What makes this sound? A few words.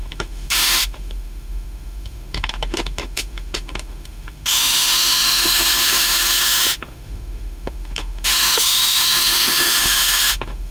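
electric screwdriver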